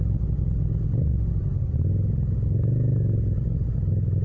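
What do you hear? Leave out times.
Yamaha MT-07's parallel-twin engine heard from the rider's seat, running at low revs in slow traffic.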